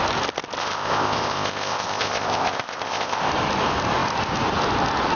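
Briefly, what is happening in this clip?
Steady rushing noise of a bicycle ride on a wet street: wind over the microphone and tyre hiss on wet pavement, with a few short dips.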